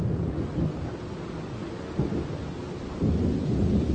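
Rainforest rain shower falling steadily while thunder rumbles, the rumble swelling a couple of times and loudest near the end.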